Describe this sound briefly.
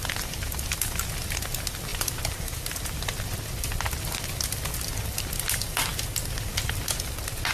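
Fire burning with a steady low roar and irregular sharp crackles and pops, a few louder snaps standing out.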